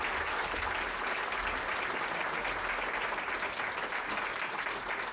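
Audience applauding: dense, steady clapping from many hands, slowly fading toward the end.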